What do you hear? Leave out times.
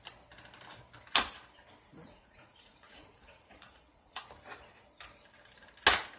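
Scattered clicks, taps and clatter of small plastic and metal parts and tools being handled while an RC car's rear end is taken apart.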